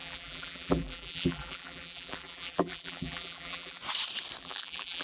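Clear plastic bag and pink foam wrap crinkling and rustling as a wrapped part is pulled out of its packaging by hand, with irregular crackles and a few soft knocks of handling.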